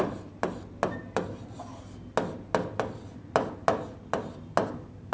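Marker pen writing on a board: a run of short strokes, about two a second, with a brief pause about one and a half seconds in.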